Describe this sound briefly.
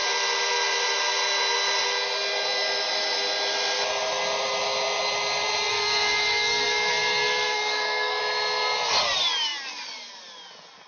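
Small electric air compressor inflating an inflatable side float.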